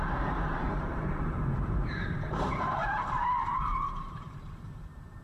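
A car on the road, its running noise steady, then a sharp knock about two and a half seconds in, followed by a wavering tyre squeal of skidding that lasts about a second and a half and fades away.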